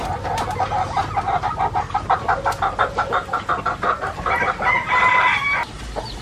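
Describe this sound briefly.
Chickens clucking in quick repeated calls.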